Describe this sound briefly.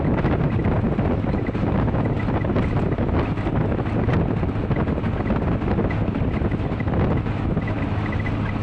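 Loud steady wind noise on the phone's microphone as it is carried along a bridge, with a low rumble of travel underneath.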